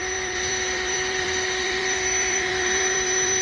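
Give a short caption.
Electric air pump running steadily with a constant whine, blowing air into an inflatable vinyl family pool.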